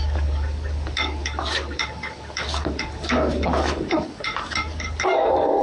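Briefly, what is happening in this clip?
A fox and a cat at close quarters, the fox nosing and grooming the cat: scattered small clicks and taps over a low hum.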